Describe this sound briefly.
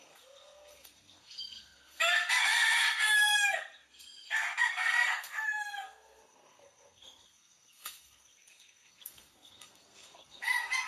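Roosters crowing again and again.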